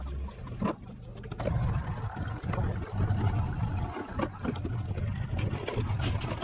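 A motorboat engine running nearby: a low, uneven rumble that swells up about one and a half seconds in and carries on. Light clicks of small metal parts and tools being handled sound over it.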